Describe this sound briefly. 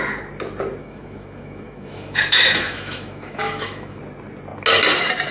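Clinks and clatter of a spatula against an aluminium cooking pot.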